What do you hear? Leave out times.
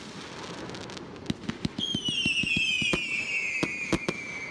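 Fireworks display.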